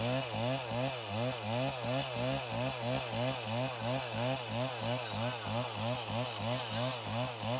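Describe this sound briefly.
Stihl chainsaw ripping lengthwise along a wooden plank at full throttle, its engine note wavering under load.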